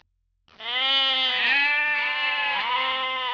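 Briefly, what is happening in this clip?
Sheep bleating over and over.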